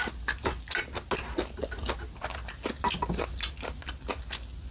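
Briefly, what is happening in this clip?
Close-miked chewing and slurping of ramen noodles: many small wet mouth clicks, with a few louder slurps.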